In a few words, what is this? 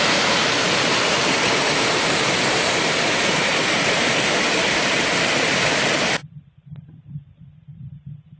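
stream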